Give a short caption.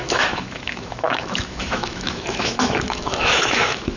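Close-up eating sounds of roasted duck gnawed off the bone by hand: irregular crunching, chewing and small wet clicks and smacks throughout.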